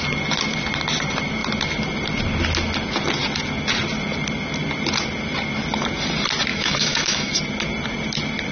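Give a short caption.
Origami paper being folded and creased by hand.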